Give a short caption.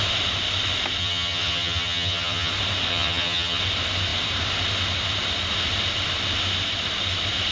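Steady rush of airflow over the tail-mounted camera of an unpowered PIK-20 sailplane in gliding flight. It is a continuous airy hiss with a low rumble underneath and no change in level.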